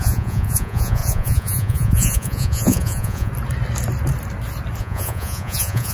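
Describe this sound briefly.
Fillet knife cutting through a flathead catfish along its rib cage and backbone: faint cutting and a few soft clicks over a steady low rumble.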